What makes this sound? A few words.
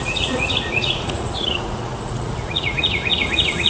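wildlife chirping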